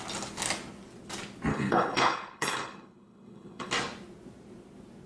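Plastic parts bag rustling as it is opened. Then a sharp metallic clink about two seconds in, another just after, and one near four seconds, as a metal base plate and a hex Allen key are set down on a wooden tabletop.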